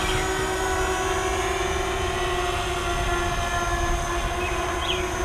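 Eachine EX4 quadcopter's brushless motors and propellers humming steadily in flight, a droning tone that wavers slightly in pitch. A low rumble of wind on the microphone runs underneath.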